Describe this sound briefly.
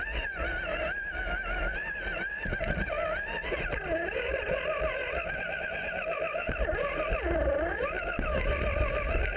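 RC rock crawler's electric motor and gearbox whining, the pitch wavering up and down as the truck crawls over rocks, over a low rumble.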